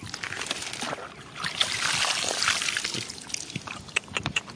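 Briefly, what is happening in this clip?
Water trickling and splashing down a rock face into a shallow muddy puddle, in two longer spells, with scattered drips between.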